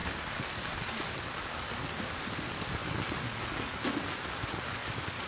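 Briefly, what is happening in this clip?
Wood campfire crackling.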